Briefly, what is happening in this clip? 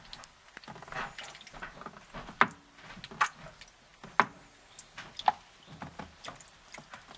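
Call ducklings splashing and dabbling in shallow water: an irregular run of small splashes and drips, a few of them sharper and louder.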